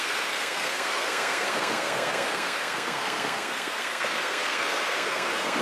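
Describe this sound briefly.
Steady rushing noise of wind and choppy sea.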